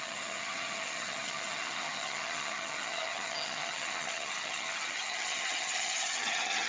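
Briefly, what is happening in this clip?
LNER A4 class Pacific steam locomotive 60007 Sir Nigel Gresley moving off slowly with a loud, steady hiss of escaping steam. The hiss grows louder.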